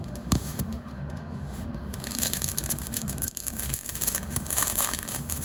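Plastic film wrapper of a Calgon water-softener tablet crinkling and crackling as it is torn open and the tablet is unwrapped over the washing machine's detergent drawer, the crackling thickening after about two seconds. A steady low hum runs underneath.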